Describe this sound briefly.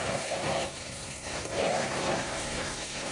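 High-pressure water jet from a pressure washer spray gun hissing steadily as it blasts water onto a motorcycle's rear wheel, chain and underside. The spatter changes a little as the jet moves from one part to another.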